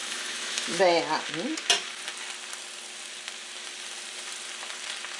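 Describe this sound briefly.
Beet greens and Swiss chard sizzling steadily in hot oil in a pot as they sauté down. Leaves rustle as they are pressed in and turned with tongs.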